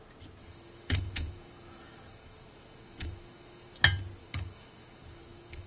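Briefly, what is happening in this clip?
A paintbrush tapping and clicking against a watercolour palette while mixing paint: scattered light taps, a few single ones.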